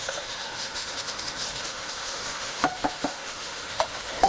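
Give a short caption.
Yogurt-marinated chicken pieces sizzling in hot oil in a pan.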